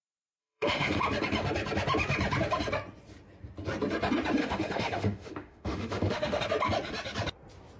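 Handsaw cutting through a wooden board in three bouts of quick rasping strokes, each a second and a half to two seconds long, with short pauses between them. Near the end come a couple of faint knocks as the cut wooden blocks are set down.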